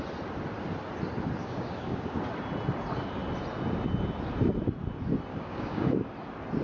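Boeing 737-800's CFM56-7B jet engines running at taxi power as the airliner taxis and turns, with a faint steady whine mid-way. Gusts of wind buffet the microphone in the second half.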